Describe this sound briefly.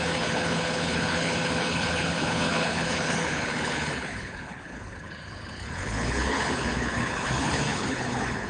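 Diesel engine of a self-loading concrete mixer running steadily at high revs, working the loading bucket and drum.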